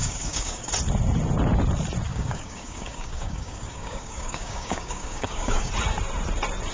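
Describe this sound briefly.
Stingray bicycle being ridden.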